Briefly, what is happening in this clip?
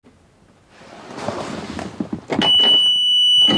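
Sailboat's inboard engine being started: the engine panel's warning buzzer sounds a high steady tone.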